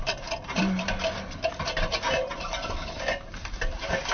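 Irregular scraping, knocking and rubbing as someone climbs down a tree stand ladder, with hands and boots on the rungs and clothing rubbing close to the microphone.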